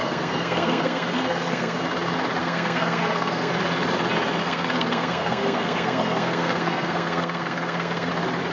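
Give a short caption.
Military helicopter hovering low, its rotor and turbine running in a steady, loud drone over a constant low hum.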